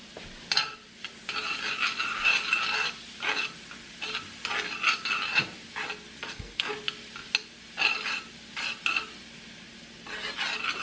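Diced onion, bell pepper and garlic sizzling in garlic butter in a nonstick frying pan, sautéing toward translucent, while a utensil stirs them around, scraping and clicking against the pan in repeated strokes.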